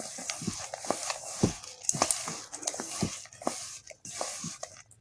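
Hand mixing and rubbing a crumbly mix of desiccated coconut, crushed petha and crushed almonds in a stainless steel bowl: repeated rustling swishes, about two a second, with small clicks of fingers against the steel, stopping shortly before the end.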